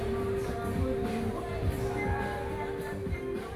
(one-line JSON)
{"title": "108台灣台北市萬華區青山里 - Traditional temple festivals", "date": "2012-12-04 14:59:00", "latitude": "25.04", "longitude": "121.50", "altitude": "16", "timezone": "Asia/Taipei"}